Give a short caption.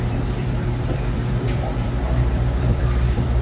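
Sashimi knife cutting and skinning a flatfish fillet on a plastic cutting board, with a few sharp knocks of the blade or hand on the board.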